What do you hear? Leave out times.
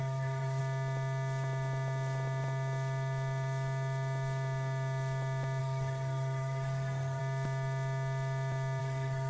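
Steady low electrical hum with a set of fainter, higher steady overtones, unchanging and with no other sound on top.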